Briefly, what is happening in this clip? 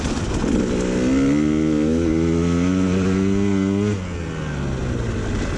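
The single-cylinder two-stroke engine of a 2019 KTM 150 XC-W, fitted with an FMF Turbine Core 2 silencer, revving up and easing off as the bike is ridden.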